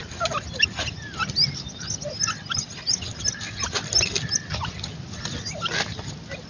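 Grey francolins giving soft, high peeping chirps, many short calls scattered throughout, some with quick pitch slides, with a soft scuff about five and a half seconds in.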